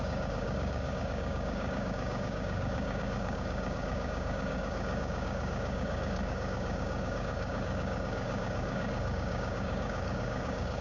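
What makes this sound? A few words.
tractor engine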